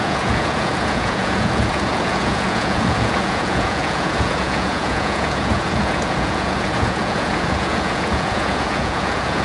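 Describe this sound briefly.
Torrential cloudburst rain falling hard on a car's roof and windshield, heard from inside the cabin as a steady, dense hiss.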